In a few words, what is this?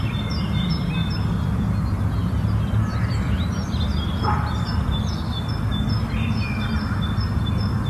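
birds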